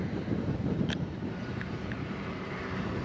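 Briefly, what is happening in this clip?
A tractor engine running steadily.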